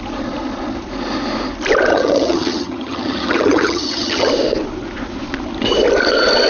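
Sea water sloshing and gurgling in a few irregular surges, the longest and loudest near the end.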